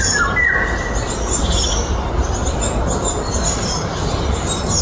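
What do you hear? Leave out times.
Outdoor bird and insect calls.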